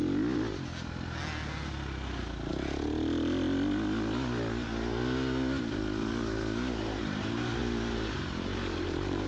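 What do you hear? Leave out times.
KTM 250 XC-F dirt bike's single-cylinder four-stroke engine, revving up and down over and over as it is ridden hard, with brief drops in revs between pulls.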